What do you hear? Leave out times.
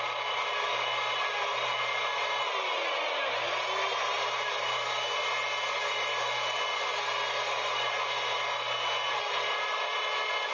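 Electric router with a 1/2-inch straight bit running at full speed, cutting passes across a black walnut slab: a steady high motor whine.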